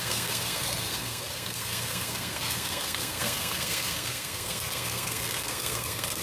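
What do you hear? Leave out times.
Diced chicken pieces sizzling steadily as they pan-fry in oil in a nonstick frying pan, with occasional short clicks of kitchen tongs turning them.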